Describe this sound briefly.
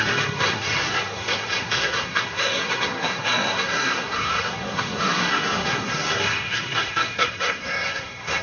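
Telolet bus horns playing quick multi-tone tunes.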